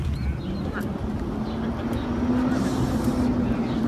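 Wind rumbling on an outdoor microphone, with a steady low drone that comes in about one and a half seconds in and holds, rising slightly in pitch.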